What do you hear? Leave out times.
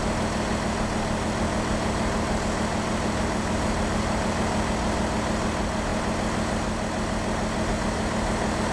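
BMW X7 xDrive40d's 3.0-litre straight-six diesel idling steadily.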